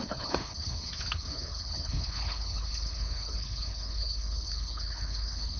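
A steady, high-pitched chorus of crickets and other insects, with a few faint clicks in the first second or so.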